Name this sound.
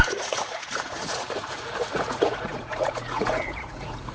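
dog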